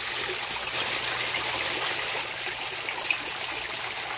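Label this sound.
water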